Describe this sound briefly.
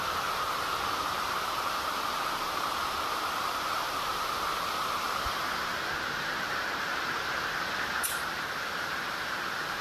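A river rushing steadily through a narrow rock canyon, an even hiss of flowing water.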